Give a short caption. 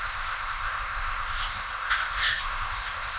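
Steady whirring of H0 model trains running on a Märklin layout, with a low hum underneath and short rasping bursts.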